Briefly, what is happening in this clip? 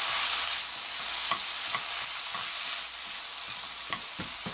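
Julienned squash sizzling in oil in a nonstick pan over low heat, stirred with a plastic spatula whose tips tap and scrape the pan in frequent short clicks.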